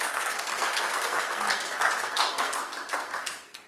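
Audience applauding, a dense patter of many hands clapping that fades away in the last second before cutting off.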